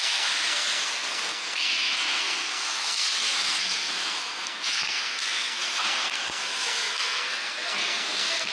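Ice hockey skates scraping and carving on the ice in hissing bursts, with a few sharp clacks of sticks striking the puck.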